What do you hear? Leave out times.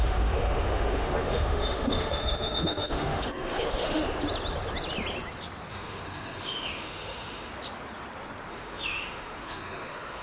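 Birds singing in repeated chirping phrases over the steady rush of a shallow river.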